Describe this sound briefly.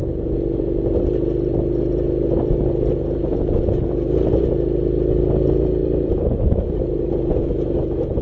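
Honda NC700 motorcycle's parallel-twin engine running steadily at low speed while riding a rough dirt track. The engine note dips and picks up a little a couple of times, with light knocks and rattles from the bike over stones.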